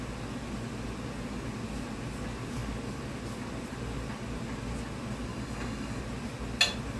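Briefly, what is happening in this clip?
Steady low mechanical hum in a kitchen, with three sharp clicks from the cooking pot as cabbage leaves are pressed down in it.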